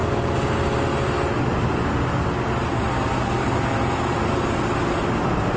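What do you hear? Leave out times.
Caterpillar C7 diesel engine of a truck running and driving the hydraulic system while the outriggers and knuckleboom crane are worked from the control levers.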